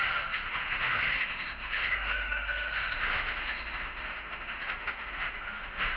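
City bus under way, heard from the driver's cab: steady running and road noise with frequent small rattles and clicks from the bodywork.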